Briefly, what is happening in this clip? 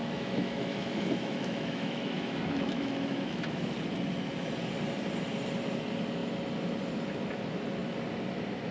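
Kubota compact track loader's diesel engine running steadily as the machine moves and dumps loads of dirt.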